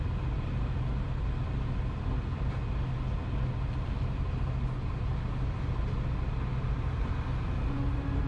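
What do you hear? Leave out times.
Steady low rumble of an idling truck engine heard from inside the cab.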